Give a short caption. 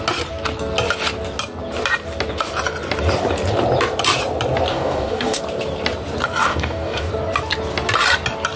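Metal spoon and fork clinking and scraping against plastic plates as people eat, a scatter of short irregular clicks.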